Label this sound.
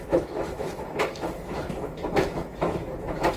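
spatula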